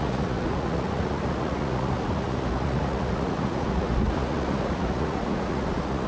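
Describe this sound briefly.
Fast-flowing river rushing steadily.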